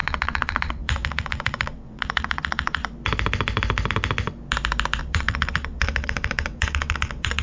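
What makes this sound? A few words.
mechanical keyboard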